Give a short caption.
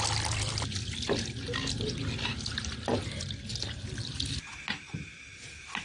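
A stream of water from a hose pipe pours and splashes into an aluminium pot of chopped spinach, rinsing the soil off the leaves.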